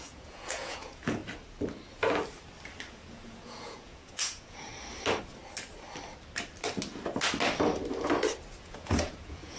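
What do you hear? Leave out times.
Black insulating tape being pulled off its roll and wound around a small plastic container, heard as faint, irregular crackles and short rips with light handling knocks.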